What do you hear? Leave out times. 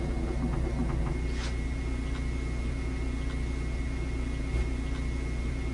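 Steady hiss and low hum with a thin, high, constant tone: the background noise of an old VHS camcorder recording.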